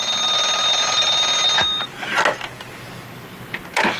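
A steady ringing alarm that cuts off suddenly about two seconds in, followed by two sharp knocks.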